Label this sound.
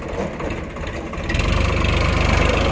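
diesel engine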